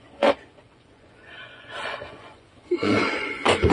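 A single sharp knock about half a second in, likely from handling the cloth-covered tray case. From about three seconds in come muffled rustling, clicks and a young child's faint voice.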